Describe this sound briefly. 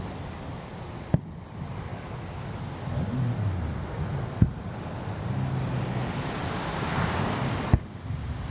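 Firework shells bursting over the sea.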